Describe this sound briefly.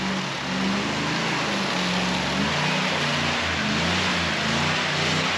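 The Lesorub truck's 7.4-litre V8, coupled to an automatic gearbox, revs hard under heavy load as the truck churns through deep forest mud. The revs rise and fall.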